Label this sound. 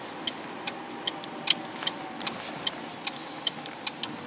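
turn signal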